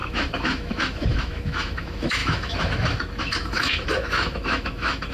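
Close-up crunching and wet chewing of raw cucumber, a quick run of crisp mouth noises with sharper crunches of bites about two and three and a half seconds in.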